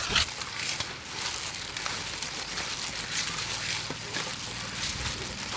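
Gloved hands squishing and mixing a wet chili sauce in a metal bowl, with a few sharp clicks, over steady background noise.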